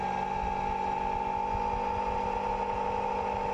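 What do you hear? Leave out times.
Kawasaki Zephyr's air-cooled inline-four engine under way on an open road, heard from the bike itself, its note rising and falling with the throttle.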